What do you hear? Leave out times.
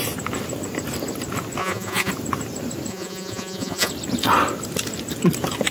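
Eating by hand: fingers gathering rice on a banana leaf, with faint chewing and small clicks and smacks.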